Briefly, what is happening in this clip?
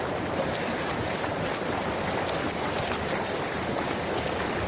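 Shallow mountain stream rushing and splashing over rocks, heard close to the water.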